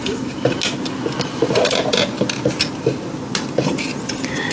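Mastermind Creations R31 Ater Beta transforming robot figure being handled: small clicks and knocks of its parts and joints as the feet are moved into position, with two sharper clicks about a second in and about three and a half seconds in.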